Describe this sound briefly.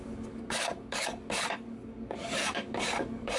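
Hand abrasive strokes on wood: an abrasive tool rubbed back and forth along the edge of a small wooden box frame.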